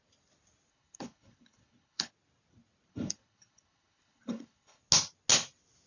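Sharp metallic clicks and knocks from handling and fitting the trigger mechanism into an aluminium crossbow stock, about seven in all, with two louder knocks close together near the end.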